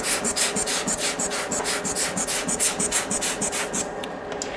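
Foam swab scrubbed rapidly back and forth over an iPhone logic board to clean off flux, about six scratchy strokes a second, stopping about four seconds in.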